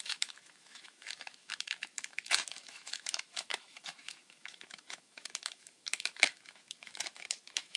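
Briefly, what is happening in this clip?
Gift-wrapping paper crinkling and rustling in the hands as a wrapped soap is unwrapped, with irregular crackles and some tearing.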